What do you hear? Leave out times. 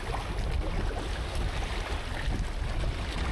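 Fast river water rushing and splashing against the bow of an inflatable packraft as it is paddled downstream, with strong wind buffeting on the action camera's microphone.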